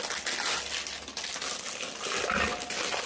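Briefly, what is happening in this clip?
Thin plastic biscuit wrapper crinkling as it is handled and pulled open.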